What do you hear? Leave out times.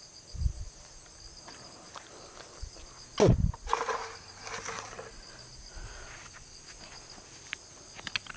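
Insects chirring steadily, with footsteps and rustling through undergrowth and a few dull thumps.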